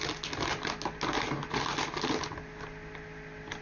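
Plastic snack bag crinkling and crackling as it is handled and pulled open. The crackles are densest in the first two and a half seconds, then thin out over a faint steady hum.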